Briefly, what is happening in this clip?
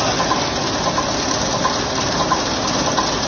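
Leyland OPD2/1 double-decker bus's six-cylinder Leyland O.600 diesel engine idling steadily.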